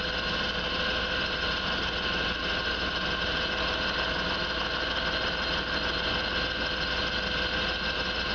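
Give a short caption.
Vertical milling machine running.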